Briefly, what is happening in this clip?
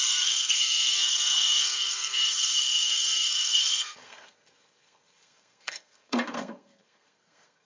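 Scroll saw running and cutting thin wood, a steady buzzing rasp with a high tone, on a blade the woodworker says is getting dull.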